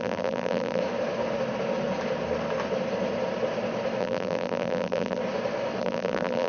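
Steady mechanical hum of machinery running, unchanging in pitch, with one sharp click about six seconds in.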